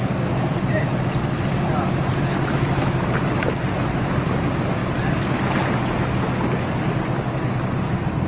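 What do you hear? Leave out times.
Outboard motors running as boats pass slowly through a channel. First a single Yamaha outboard on a small center-console hums steadily.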